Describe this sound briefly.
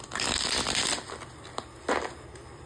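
A deck of oracle cards being shuffled.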